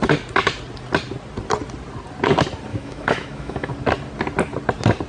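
Irregular plastic clicks and knocks as an Arno Silence Force table fan, switched off, is handled and its head tilted on its stand.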